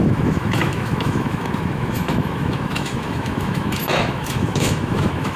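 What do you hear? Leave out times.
Wooden boards and hand tools being handled on a worktable.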